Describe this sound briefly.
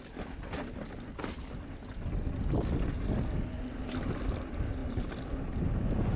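Wind buffeting the microphone of a mountain-bike rider's camera, with scattered clicks and knocks from the bike rattling over rocky dirt singletrack.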